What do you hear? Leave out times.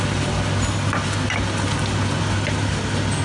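A wooden spatula stirs thick tomato masala in a non-stick kadai, tapping lightly against the pan a handful of times. Under the taps runs a steady low hum with a noisy haze above it.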